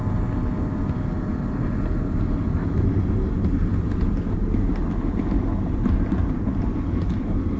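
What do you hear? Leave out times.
00-gauge model train running on the layout: a steady low rumble of the wheels and motor, with small clicks as the wheels pass over rail joints and pointwork.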